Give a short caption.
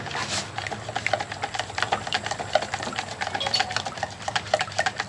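Epoxy primer and hardener being stirred in a mixing cup.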